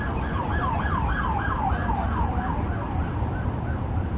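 Emergency vehicle siren in a fast yelp, sweeping up and down about three times a second and fading out near the end, over a steady rumble of road traffic.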